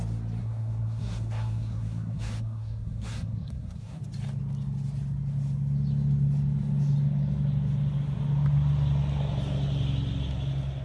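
A motor engine running steadily, a deep hum that steps up in pitch about three and a half seconds in, with a few light clicks in the first half.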